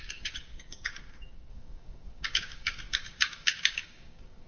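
Computer keyboard being typed in two short runs of quick keystrokes, one at the start and another about two and a half seconds in: a password entered and then entered again at a terminal prompt.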